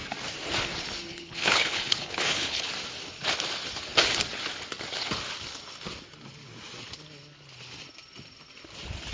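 Dry maize leaves and stalks rustling and crackling as people push through a standing dry cornfield, with footsteps on the litter underfoot. The crackles are irregular, louder in the first half and quieter near the end.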